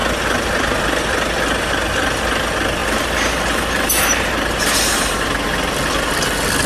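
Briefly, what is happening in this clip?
Large truck engine idling steadily.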